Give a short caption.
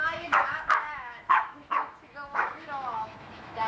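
Dogs barking.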